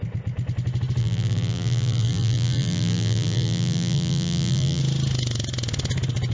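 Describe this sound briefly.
Royal Enfield Meteor 350's single-cylinder engine idling with a steady thump from the exhaust. Its catalytic converter has been removed to leave the box a hollow expansion chamber.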